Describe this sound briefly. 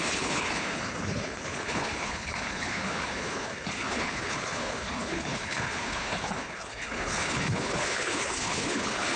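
Small lake waves lapping and splashing against stone steps at the water's edge, coming in irregular surges.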